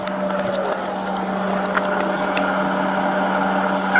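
A steady low hum of an idling vehicle engine, holding one pitch throughout, with a few faint clicks over it.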